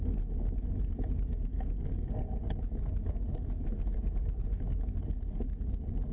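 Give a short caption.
Steady, loud low rumble of wind and movement buffeting an action camera's microphone, with no distinct separate event.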